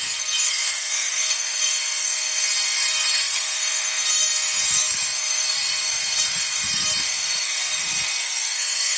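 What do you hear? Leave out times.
Handheld rotary tool running at high speed with a steady high-pitched whine, its small sanding drum grinding the rough cut edges of a cut-out letter in a white disc. Rasping scrapes come and go as the drum is pressed against the edge.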